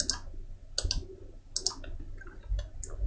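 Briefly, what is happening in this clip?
Computer mouse clicking: a string of faint, irregular clicks while right-clicking links and opening them in new browser tabs.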